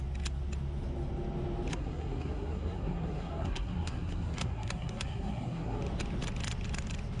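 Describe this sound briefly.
1958 Ford F100 panel truck driving, a steady low engine and road rumble with frequent light rattles and jingling clicks throughout.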